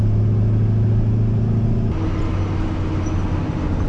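Kodiak truck's diesel engine and road noise while driving: a steady low drone that changes tone about two seconds in.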